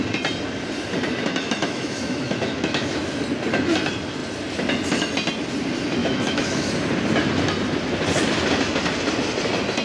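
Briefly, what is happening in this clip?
BNSF freight train's cars rolling past at speed: a steady rumble with the wheels clacking over the rail joints.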